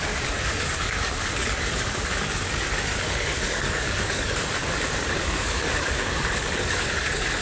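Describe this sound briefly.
Steady rushing of water flowing through a shallow, rocky garden stream.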